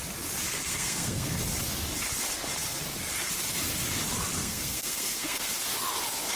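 Skis sliding and scraping over packed snow, with wind rumbling on the microphone that dies down about four and a half seconds in.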